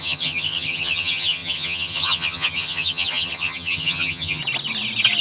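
A flock of young chicks and ducklings peeping constantly as they feed, with many high cheeps overlapping in a dense chorus. A few lower calls stand out now and then.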